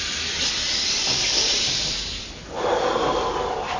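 A man breathing as hard as he can in a loud, forced breathing exercise: one long hissing breath, then a shorter, lower and louder breath about three seconds in. The breath noise is strong enough that he finds it annoying.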